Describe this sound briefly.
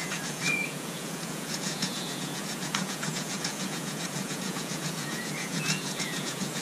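Green nylon abrasive pad scrubbing the brass tip of a boxwood folding rule: a faint, steady scratchy rubbing in quick short strokes.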